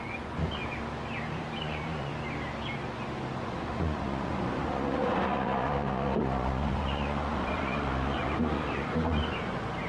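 Outdoor porch ambience: small birds chirping faintly throughout, a vehicle passing that swells and fades around the middle, and a few light clicks of a fork and knife against a plate.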